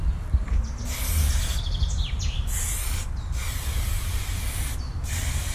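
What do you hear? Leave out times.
Aerosol spray paint can hissing in repeated short bursts, stopping and starting as the paint goes on.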